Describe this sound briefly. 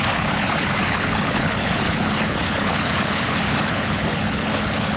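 Gloster Gladiator's Bristol Mercury nine-cylinder radial engine running steadily on the ground, propeller turning.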